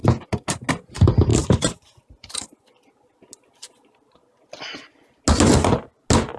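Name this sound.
PVC pipe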